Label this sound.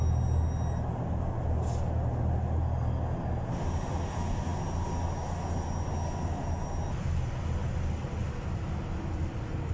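vehicle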